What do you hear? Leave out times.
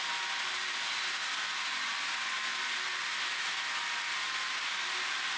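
Bachmann HO scale DDA40X model locomotive running a long freight train around sectional track: a steady whirring and rolling noise from the motor and wheels on the rails.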